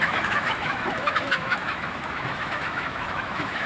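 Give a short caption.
A large flock of chickens clucking and calling all at once, a dense overlapping din that grows steadily louder as more birds pour out.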